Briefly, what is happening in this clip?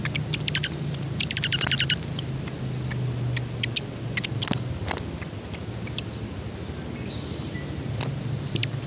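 Scattered sharp ticks and taps of raindrops.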